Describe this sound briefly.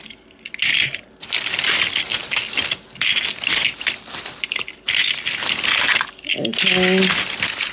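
Metal pinback buttons clinking and clattering as handfuls are picked from a plastic bag and dropped onto a pile of other buttons, in irregular bursts with short pauses, the bag crinkling as the hand works in it.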